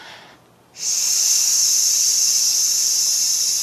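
A man voicing the Taoist lung healing sound: a long, steady, high-pitched hissing "sss" breathed out, starting about a second in and held for about three seconds.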